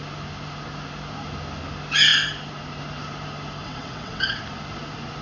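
African grey parrot calling: one loud call about two seconds in, then a shorter, quieter one near the end, over a steady low hum.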